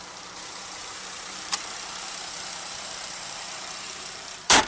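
The minivan's 3.6-litre V6 idling steadily under the open hood, with a light click about one and a half seconds in. Near the end the hood is shut with one loud bang.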